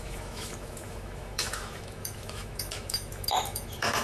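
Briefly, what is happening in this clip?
Steel spoon stirring a watery curry in a metal kadhai, clinking and scraping against the pan.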